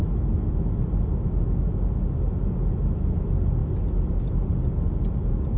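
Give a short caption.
Steady low rumble of a moving car heard from inside the cabin: tyre and engine noise while driving.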